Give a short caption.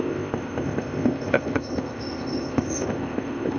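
Electric scooter's hub motor whining at a steady pitch while riding over a dirt track, with tyre rumble and scattered rattling clicks from the bumpy surface.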